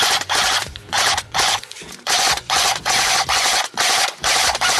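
Cyma M4 airsoft electric gun firing a rapid string of short rasping bursts, about three a second.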